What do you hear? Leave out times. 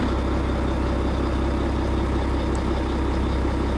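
Heavy machine's engine idling steadily while its large tyre bears down on a toy car.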